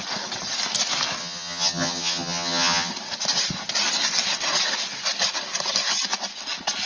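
Puppies scrabbling and rustling right by the microphone: a dense, loud stream of scratches and clicks.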